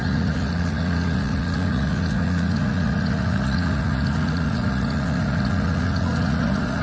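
An engine running steadily at an even speed, a constant low hum that does not change in pitch.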